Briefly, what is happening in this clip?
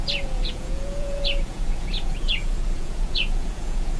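Wild birds chirping.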